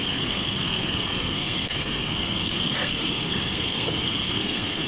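Steady hiss of a Primus gas stove burner running under a cup of water, with one sharp crack about two seconds in.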